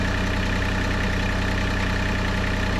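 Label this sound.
excavator engine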